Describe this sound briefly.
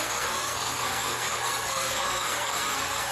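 A 1/16-scale RC drift car's small 380-size electric motor and drivetrain whirring at full throttle.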